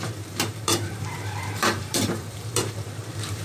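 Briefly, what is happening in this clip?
Chicken sizzling as it fries in a metal wok while a metal ladle stirs it, knocking and scraping against the pan in quick irregular clicks.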